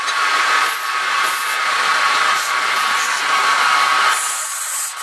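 Wood lathe spinning a wooden workpiece while a hand-held turning tool cuts it: a steady hissing scrape of shavings over a constant motor whine. The cutting eases off briefly about five seconds in.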